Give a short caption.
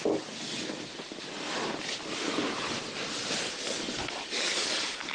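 Nylon tent fabric rustling and crinkling while a tent door zipper is drawn, as someone climbs out of the tent.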